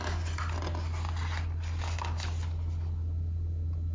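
Pages of a picture book being turned by hand: a few soft paper rustles and flicks in the first two seconds or so, over a steady low hum.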